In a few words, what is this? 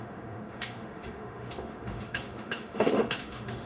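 utensils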